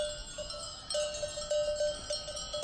Monfurado, Évora, Portugal - Sheep
Sheep grazing in a beautiful July afternoon in Monfurado
Alentejo Central, Alentejo, Portugal